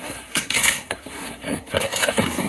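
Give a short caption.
Cardboard shipping box and its packing material being handled and opened: irregular crinkling, rustling and tearing, with a few sharp knocks.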